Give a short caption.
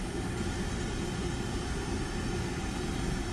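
Oil-fired boiler's burner running steadily, its motor and fuel pump giving an even, unbroken low roar with a steady hum.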